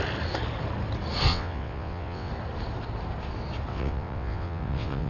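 Footsteps and rustling on a dry dirt and leaf-litter path, heard through a body-worn action camera's microphone with a steady low rumble from wind and handling. A few short scuffs or knocks stand out, the loudest about a second in.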